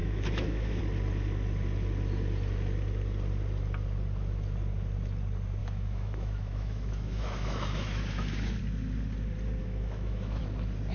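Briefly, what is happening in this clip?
Diesel engine of a New Holland mini excavator running steadily at working speed.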